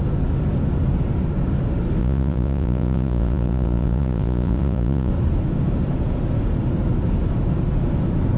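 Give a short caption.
Steady low rumble of a car driving at highway speed, heard from inside the cabin: road and engine noise with no change throughout.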